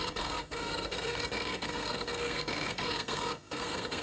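Steady, machine-like noise with a fast, even flutter over a hum, breaking off briefly about three and a half seconds in.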